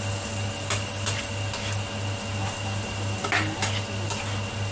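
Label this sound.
frying pan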